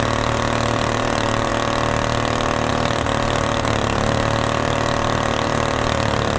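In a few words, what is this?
mud motor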